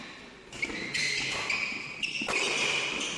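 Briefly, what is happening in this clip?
Doubles badminton play on an indoor court: several sharp racket hits and footfalls with shoe squeaks on the court floor, ringing in a large hall.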